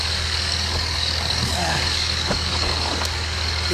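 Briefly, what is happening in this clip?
Car engine idling steadily with a low hum and a thin high tone above it, while a snow brush scrapes across the snow-covered car in a few short strokes.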